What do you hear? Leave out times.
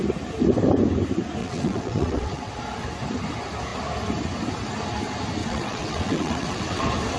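City street noise with a motor vehicle engine running steadily.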